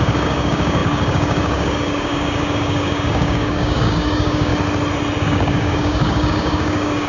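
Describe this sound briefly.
Electric hand mixer running steadily, its beaters whipping thick shea butter cream in a steel bowl.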